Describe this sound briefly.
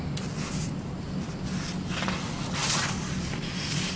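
Fingertips rubbing and scraping over sheets of textured scrapbook paper and glitter cardstock in a steady papery hiss. A few short, sharper rasps come as the sheets are shifted and swapped.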